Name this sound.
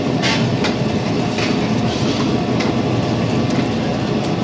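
wok cooking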